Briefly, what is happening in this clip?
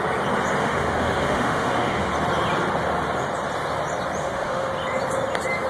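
Outdoor ambience.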